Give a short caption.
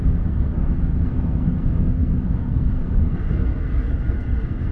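JR West 223-series electric train heard from inside the carriage while running.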